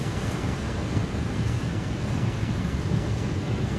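Steady low running rumble inside a passenger car of an EP2D electric multiple unit under way between stations: wheels on the rails and the train's running gear.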